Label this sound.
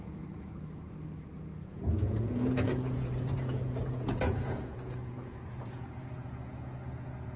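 tow truck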